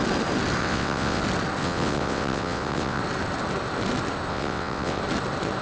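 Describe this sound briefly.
Wind rushing over the onboard camera's microphone on a Bixler 2 foam RC plane in flight, with the steady whine of its electric pusher motor and propeller.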